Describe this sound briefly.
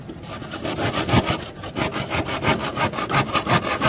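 Wood being cut with a hand saw, in five bouts of rasping strokes separated by short pauses, with a few light knocks in the gaps.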